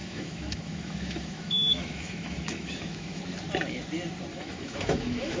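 Cruise boat's engine idling with a steady low hum, with faint voices of passengers in the background.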